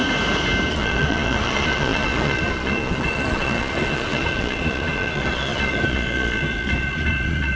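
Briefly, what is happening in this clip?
Level crossing warning bells ringing with a rapid, even, high-pitched pulse while an electric suburban train passes.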